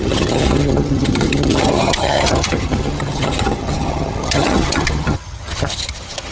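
Replacement halogen headlight bulb being worked into its socket in the headlight housing by a gloved hand: a run of small plastic clicks and scrapes as it is pushed in and twisted clockwise, over a low steady rumble that stops about five seconds in, then one sharp click.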